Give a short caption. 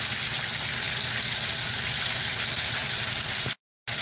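Chicken fried steaks sizzling steadily in hot shortening in a cast-iron skillet.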